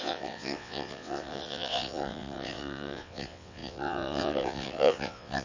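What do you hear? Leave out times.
Several pigs grunting irregularly as they root and eat in mud.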